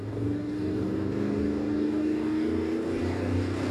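Motor vehicle engine running as it approaches, growing louder over the first two seconds and then holding steady, its pitch slowly rising.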